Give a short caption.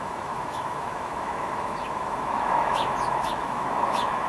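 House sparrows chirping.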